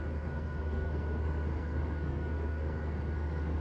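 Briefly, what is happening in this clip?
Steady cabin noise of a Boeing 737 in its climb, heard from a window seat beside the engine: a deep, even jet engine and airflow drone with a thin steady high tone over it.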